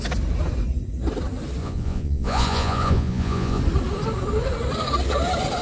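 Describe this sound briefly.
RGT EX86120 1/10 scale RC crawler's electric motor and geared drivetrain whining as it churns through loose sand.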